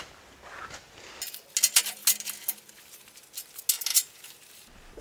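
A quick run of light metallic clicks and clinks from a red-handled locking clamp being fitted and tightened onto the floor jack's front wheel against a steel welding table.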